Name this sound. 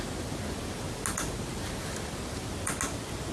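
computer keyboard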